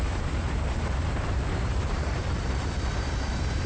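Loud, steady rush of wind and engine noise outside an Airbus A400M turboprop transport plane climbing after takeoff, with a deep rumble of wind buffeting the microphone.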